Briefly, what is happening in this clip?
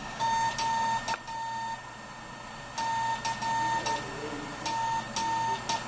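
Mechanical modulated-CW simulator sending Morse code through its speaker: a buzzy, steady-pitched tone, made by a motor-spun wheel and copper brush chopping the battery current, keyed on and off by a telegraph key in dots and dashes.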